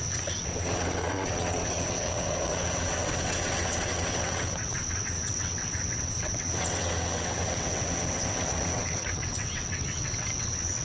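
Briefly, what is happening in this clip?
Summer marsh ambience.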